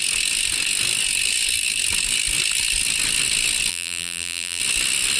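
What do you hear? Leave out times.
Mountain bike riding over a rutted, rocky dirt track, heard through a handlebar-mounted camera: a steady hiss with scattered rattles, knocks and low thumps from the bumps.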